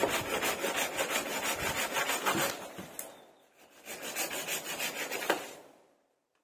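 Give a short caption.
Wood being sawn by hand with quick, even back-and-forth strokes.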